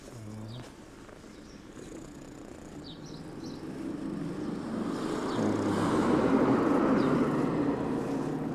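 A vehicle passing by, its noise swelling to a peak about six seconds in and then fading, with faint bird chirps over it.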